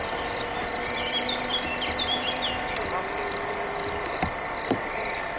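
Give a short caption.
Outdoor countryside ambience: insects chirring steadily and high, with small birds chirping now and then.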